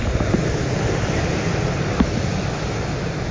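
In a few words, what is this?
river rapids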